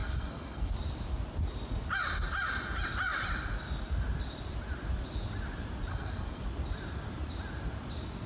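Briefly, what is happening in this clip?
Crows cawing in several short runs of calls.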